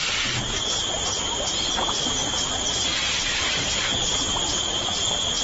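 Insects trilling steadily in a high-pitched chorus, with a brief soft rush of noise at the start and another about two and a half seconds in.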